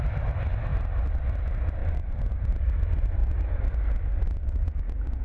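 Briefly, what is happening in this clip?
Airbus A320's twin jet engines at take-off power during the take-off roll.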